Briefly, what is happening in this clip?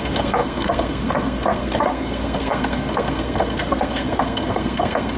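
Metal wire whisk beating instant pudding mix into milk in a glass bowl, its wires clicking rapidly against the glass.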